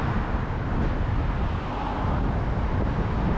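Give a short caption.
Road noise from a car driving on city streets.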